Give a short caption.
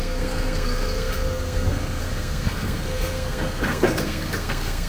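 Excavator working: its diesel engine runs with a heavy, steady low rumble.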